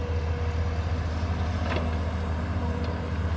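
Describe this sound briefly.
Hydraulic excavator's diesel engine running steadily under load as it loads soil into a dump truck.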